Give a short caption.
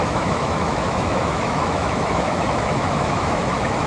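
Steady rush of a river and waterfall, even and unbroken throughout.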